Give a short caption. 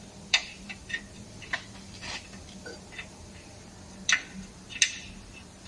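Hand tools clicking and tapping on a car's front brake caliper and hub while the caliper is being removed.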